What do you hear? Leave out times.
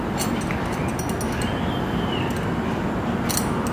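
Metal climbing hardware clicking and clinking as carabiners and harness gear are handled, in scattered sharp clicks over a steady background noise.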